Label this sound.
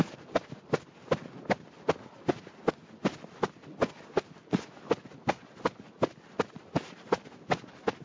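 footsteps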